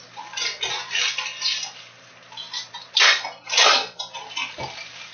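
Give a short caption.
Trading-card packs being opened and stiff chrome cards handled.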